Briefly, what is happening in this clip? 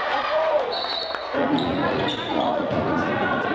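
A basketball bouncing on a hardwood court during play, under constant chatter and shouts from the spectators.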